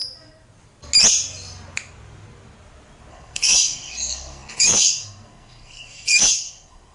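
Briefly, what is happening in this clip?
A lutino Fischer's lovebird singing 'ngekek': a long, unbroken, very fast high-pitched chattering trill.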